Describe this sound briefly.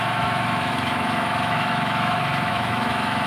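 Small portable generator engine running steadily, a constant drone with a steady hum.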